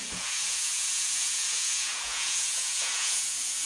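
Airbrush spraying paint: compressed air hissing through the airbrush. It starts suddenly a third of half a second in with a brief louder spurt, then runs as a steady hiss.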